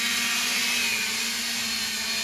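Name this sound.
drone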